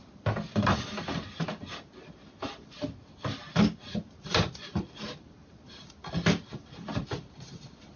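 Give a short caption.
Wooden parts of a flat-pack toy box bench being handled and fitted together: irregular knocks and clacks.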